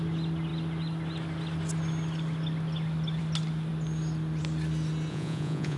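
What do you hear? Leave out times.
Outdoor background sound: a steady low hum runs throughout.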